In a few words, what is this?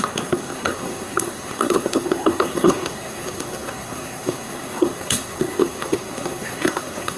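plastic parts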